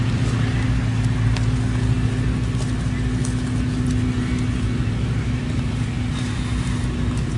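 A steady low engine-like hum runs throughout, with a few light clicks and snaps.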